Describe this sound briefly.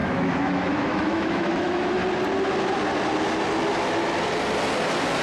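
A pack of dirt-track race trucks running hard together, their engines blending into one continuous din.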